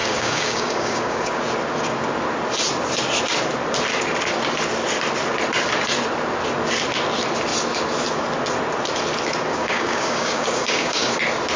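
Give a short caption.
Sheet of A4 paper being folded and creased by hand: irregular rustling and crisp crinkles as the paper is lifted, folded over and pressed flat.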